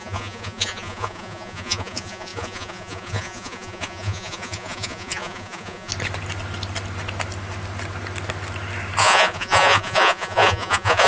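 Soft chewing and small mouth clicks, then near the end a quick run of loud slurps as a mouthful of wide oil-splashed noodles is sucked in.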